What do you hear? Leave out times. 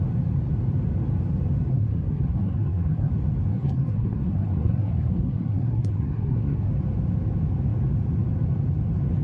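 Boeing 737 MAX 8's CFM LEAP-1B engines heard from inside the cabin, over the wing, as the jet lifts off and climbs: a loud, steady, deep rumble with a faint steady hum above it.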